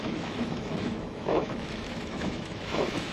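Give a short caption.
Land Rover driving slowly along a rough dirt trail.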